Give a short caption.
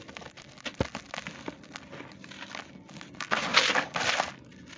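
Hands crushing and crumbling lumps of super-dry earth in a plastic tub: irregular crunching and crackling, with powder sifting through the fingers.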